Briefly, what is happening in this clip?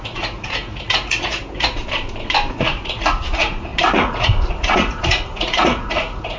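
Metal parts of a K-series RSX-S manual transmission clinking and knocking as the gearbox is taken apart, with irregular sharp taps throughout.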